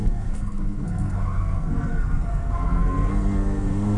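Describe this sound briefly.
Toyota Yaris B-Spec race car's engine heard from inside the cabin, its revs rising and falling, while the tyres squeal in stretches as the car slides sideways in oversteer.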